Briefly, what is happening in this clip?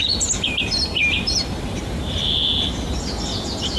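Wild songbirds singing in the forest.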